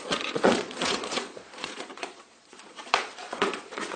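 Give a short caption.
A border collie puppy scrabbling at and mouthing a cardboard box: a busy, irregular run of cardboard scraping, crinkling and knocking.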